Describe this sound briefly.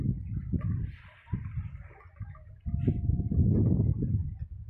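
Small waves lapping and washing up on a sandy shore, a steady wash of water.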